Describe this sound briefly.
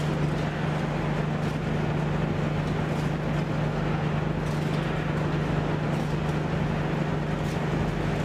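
Scrap metal shredding and sorting line running: a loud, steady machinery drone with a low hum and light scattered clicks.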